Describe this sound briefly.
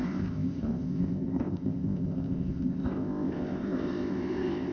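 Can-Am Renegade XMR 1000's V-twin engine, fitted with an aftermarket megaphone exhaust, revving up and down over and over under hard throttle.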